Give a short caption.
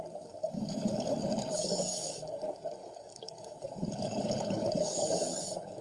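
Scuba diver breathing through a regulator underwater.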